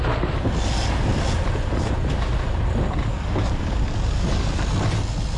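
Bertram sportfishing boat under way: a steady low engine drone under the rush and spray of water along the hull, with wind buffeting the microphone.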